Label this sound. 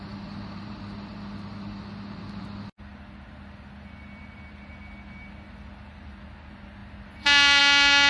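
train horn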